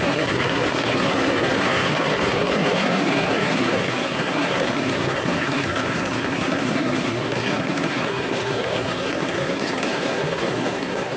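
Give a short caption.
Vintage Lionel 250 tinplate electric locomotive and its freight cars running steadily around O-gauge three-rail track, the motor and wheels humming and rumbling on the metal rails.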